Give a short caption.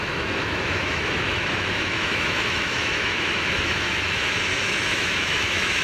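Boeing 737-800's twin CFM56-7B turbofan engines running at taxi power as the jet rolls by, a steady continuous engine noise.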